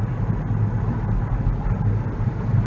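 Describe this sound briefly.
Steady road and engine rumble of a car being driven, heard from inside the cabin.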